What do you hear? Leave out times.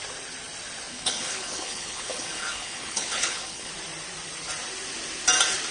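Chicken pieces sizzling in oily onion-tomato masala in a metal kadai, the oil already separated from the spices.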